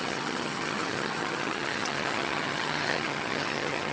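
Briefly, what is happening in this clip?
Steady rush of fast-flowing river water over rocks, the Virgin River running high and muddy.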